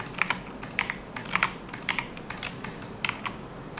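Computer keyboard keys pressed in short, irregular runs of clicks, a dozen or so, as shortcuts are entered while working in Blender.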